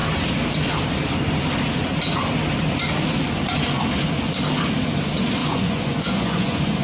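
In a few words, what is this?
stirring food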